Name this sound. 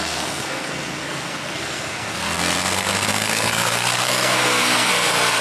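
tractor engine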